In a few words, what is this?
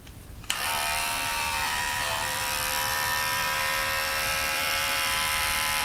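hair clipper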